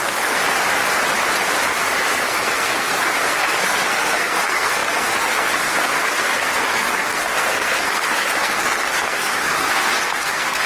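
A large audience applauding steadily, dying away at the very end.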